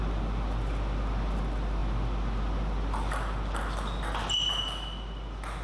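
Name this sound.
table tennis ball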